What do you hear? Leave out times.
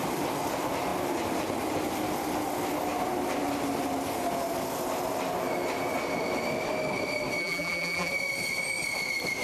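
Izukyu 'Resort Odoriko' electric train pulling into a station platform and slowing to a stop: wheels rumbling and clacking over the rails.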